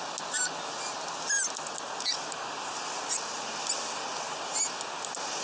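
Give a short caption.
Small birds at a seed feeder giving many short, high chirps and clicks in an irregular scatter.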